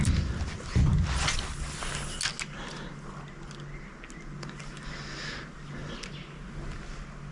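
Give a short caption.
Fishing tackle being handled in an aluminium boat: irregular knocks, clicks and rubbing as a soft-plastic lure is rigged, with a few short rushing sounds.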